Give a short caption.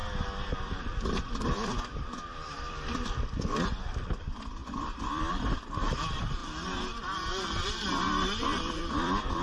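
Dirt bike engine revving hard and dropping back again and again as the bike is raced and shifted, with short knocks from the bike over rough ground.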